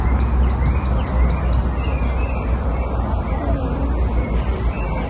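Birds chirping outdoors: a quick series of short, high chirps, about five a second, for the first two seconds, then softer, lower calls. Under them runs a steady low rumble.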